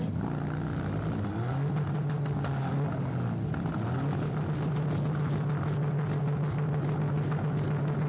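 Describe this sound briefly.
Several minivan engines running and revving together, pitches rising and falling over a steady low engine drone, with occasional sharp knocks scattered through.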